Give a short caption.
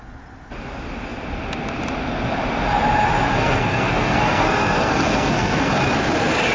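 Intercity express train passing the platform at speed.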